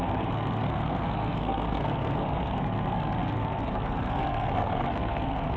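A large vehicle's engine idling, a steady low rumble.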